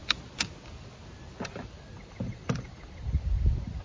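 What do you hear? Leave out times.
Sharp metallic clicks and clacks from a Swiss M1911 Schmidt-Rubin rifle's action and parts being handled during reassembly.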